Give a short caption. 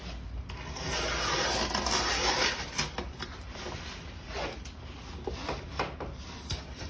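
Scraper blade scraping old sealant off a pane of window glass in short, irregular strokes.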